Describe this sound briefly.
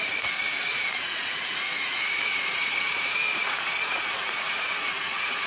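Electric motors and gear trains of a LEGO Technic 42129 Mercedes-Benz Zetros trial truck whining steadily as it drives, the pitch wavering a little with the load.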